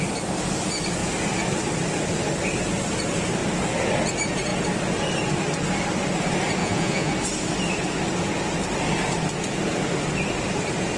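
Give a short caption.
Hot-air butterfly popcorn popping machine and its conveyor line running: a steady mechanical hum and rushing noise from the running machinery, with faint scattered ticks.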